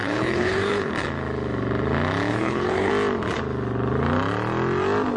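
Dodge Charger Scat Pack's 392 (6.4-litre) Hemi V8 revving hard during a burnout, the revs climbing and dropping about four times while the rear tyre spins and smokes.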